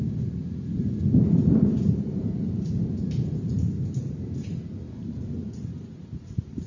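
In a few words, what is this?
thunder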